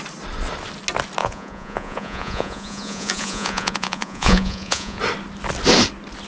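A bow shot: one loud, sharp thump of the bowstring being released about two-thirds in. Before it come light clicks and a quick run of fine ticks from handling the bow and arrow, and near the end a short rush of breathy noise.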